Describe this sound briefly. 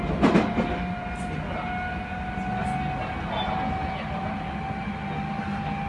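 Running sound inside an Odakyu 3000 series electric train car: the traction motors whine in one tone that rises slowly in pitch as the train gains speed, over a steady rumble.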